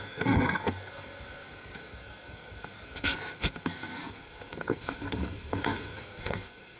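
Scattered light clicks and knocks from a hand-held camera being handled and moved: a short clatter about half a second in, then a run of irregular clicks, ending in a sharper knock near the end.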